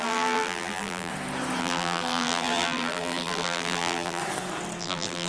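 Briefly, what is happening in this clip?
Historic race car engines, a Datsun 240Z among them, running hard around the circuit. Their pitch rises and falls through gear changes.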